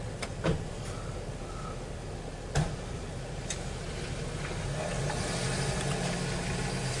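A vehicle engine running steadily, its low hum growing louder in the last few seconds. Two sharp knocks come through, one about half a second in and one about two and a half seconds in.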